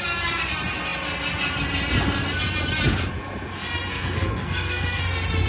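Truck-mounted crane at work, its engine running under a steady high hydraulic whine; the engine note grows stronger about one and a half seconds in.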